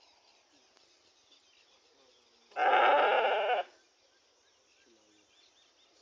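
A calf bawls once, a single call about a second long, a little under halfway through.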